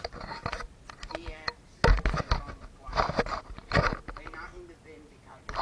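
Low speech broken by handling knocks and clatter as a handheld camera is moved around a plastic toy wrestling ring. There is one heavy thump about two seconds in.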